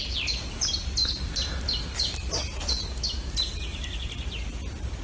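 A small songbird singing a rapid series of short, high, falling chirps, several a second, ending in a faint trill.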